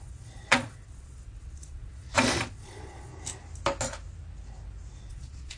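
A few short, faint airbrush spurts, the longest about two seconds in, with small clicks between. The airbrush is spitting dark paint, which the painter takes for a clog clearing.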